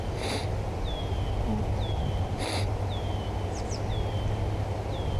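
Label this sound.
bird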